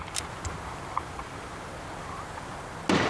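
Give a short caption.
Aerial firework shells bursting.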